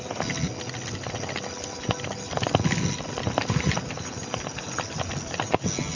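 Specialized Turbo Levo Gen 3 electric mountain bike rattling over a bumpy dirt singletrack: irregular clattering knocks over a rumble of tyre and ride noise, busiest and loudest around two and a half to three and a half seconds in.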